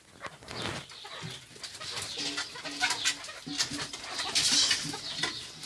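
Chukar partridges calling with short repeated notes, part of a male's courtship display toward a female. Many quick scratchy sounds run through the calls, and the loudest burst comes a little before the end.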